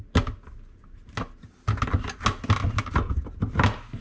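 Plastic parts at the bottom of a dishwasher tub being twisted and pried loose by hand: a run of clicks, snaps and light knocks of plastic against plastic and the stainless tub, busiest about halfway through.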